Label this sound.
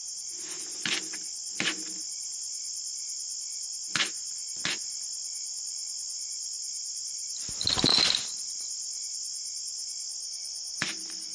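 crickets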